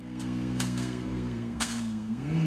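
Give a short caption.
McLaren 675LT Spider's twin-turbo V8 running low and steady as the car rolls slowly across the lot.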